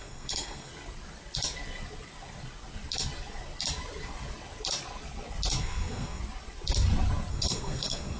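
Computer mouse button clicking roughly once a second, each click a quick press-and-release, while lines are drawn in a CAD sketch. A low rumble, loudest about five and a half seconds in, runs under the later clicks.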